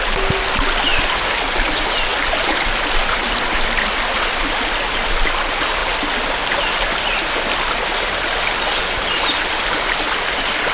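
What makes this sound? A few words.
stream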